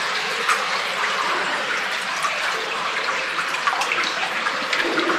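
Underground stream running in a mine: a steady trickle of flowing water with scattered drips.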